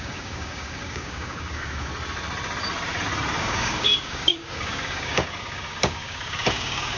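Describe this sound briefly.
A motor vehicle's engine running steadily.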